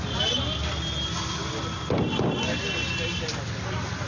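Steady low street-traffic hum with a thin high whine over it. Two sharp knocks about a third of a second apart come midway, as marinated chicken is packed into a green bamboo tube.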